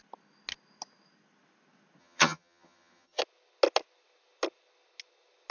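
Computer keyboard keystrokes and mouse clicks: separate sharp taps at an uneven, unhurried pace, a few in quick pairs and threes, as text is typed into a field.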